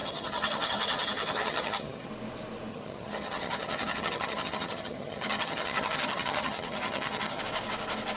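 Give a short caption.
Paintbrush scrubbing and stroking paint across a painting's background to blend it soft.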